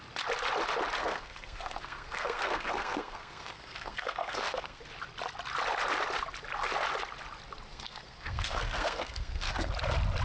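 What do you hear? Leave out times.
River water splashing and sloshing as bundles of taro stalks are rinsed and rubbed by hand in a shallow stream.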